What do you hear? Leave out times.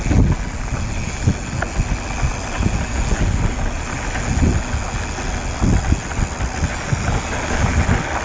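Hardtail mountain bike rolling along a dry dirt singletrack: a steady rush of tyre and wind noise on the handlebar camera, with irregular low thumps from the bumpy trail.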